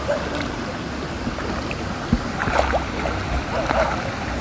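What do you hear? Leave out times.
Water sloshing and splashing as a French bulldog wades through a shallow pond.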